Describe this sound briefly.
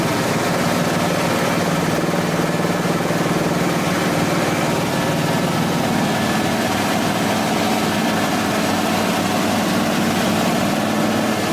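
Helicopter engine and rotor running steadily in flight, a loud continuous drone with a fast low pulsing, heard from inside the cabin.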